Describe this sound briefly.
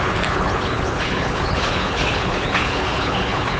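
Steady outdoor background noise, with scattered short high chirps and a couple of sharp clicks.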